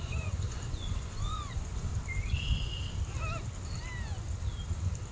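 Newborn kittens mewing in the nest: short, thin, high calls that rise and fall, several times over a steady low rumble.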